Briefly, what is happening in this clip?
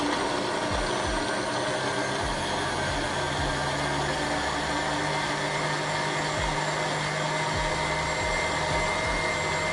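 Countertop jug blender running at a steady speed, puréeing tofu and oat drink into a smooth liquid.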